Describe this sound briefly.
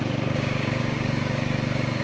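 An engine running steadily at one unchanging speed, a constant drone with no rise or fall.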